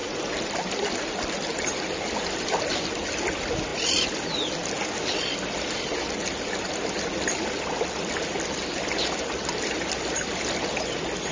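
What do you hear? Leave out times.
Shallow river flowing over rocks, a steady rushing babble.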